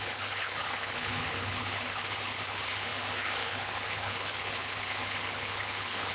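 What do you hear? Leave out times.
Handheld pet shower head spraying water onto a tiled floor: a steady hiss of spray with a constant low hum underneath.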